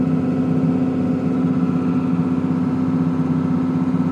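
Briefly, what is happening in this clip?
Grain bag extractor running steadily while it unloads grain through its auger into a trailer.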